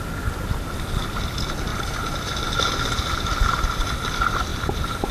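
Steady low rumble of wind and movement on a body-worn camera's microphone while wading through a shallow river, with a faint steady high hum and a couple of light ticks near the end.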